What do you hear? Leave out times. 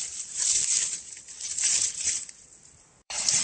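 Irregular crunching and rustling over a steady high hiss. It fades out.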